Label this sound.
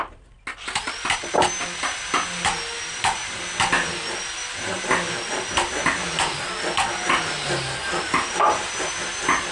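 saw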